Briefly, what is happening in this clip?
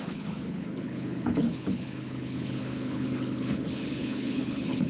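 Car engine running with a steady low drone, with a few brief knocks.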